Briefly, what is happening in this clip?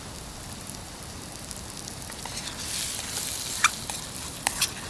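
Food sizzling in a pan.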